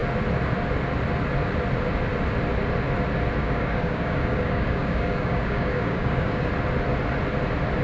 On the platform, Waiting for the train, Station broadcast messages, Binaural recordings, Zoom H4n+ Soundman OKM II